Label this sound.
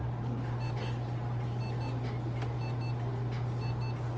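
therapy device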